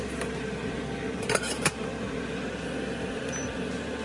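A few sharp clinks of a ceramic dish and the metal steamer tray in the first two seconds, then two short high beeps from the electric steamer's keypad as the timer is set near the end, over a steady hum.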